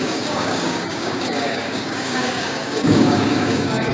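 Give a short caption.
Indistinct voices murmuring in a large reverberant hall.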